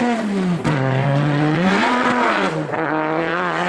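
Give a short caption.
Racing car engine revving hard up a hill-climb course, its pitch repeatedly rising and dropping with gear changes and lifting for bends. It grows louder as the car approaches.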